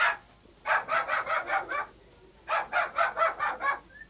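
A dog barking in fast runs: a single bark near the start, then two quick strings of about half a dozen barks each, roughly six a second.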